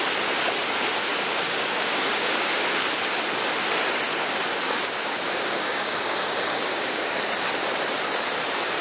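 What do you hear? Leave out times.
A river rushing and cascading over granite ledges in small waterfalls and chutes: a steady, unbroken rush of water.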